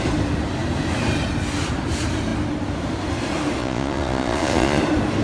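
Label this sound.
freight train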